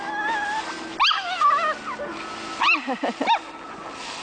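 Small dog yapping: four sharp high-pitched barks, about a second in, twice close together near the three-second mark, and once at the end, with a brief whine at the start.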